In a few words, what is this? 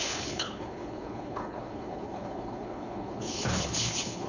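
compressed air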